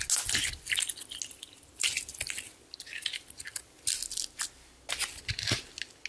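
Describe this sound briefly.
Hands squishing and kneading clear slime loaded with glitter, beads and eyeshadow powder: crackling and popping.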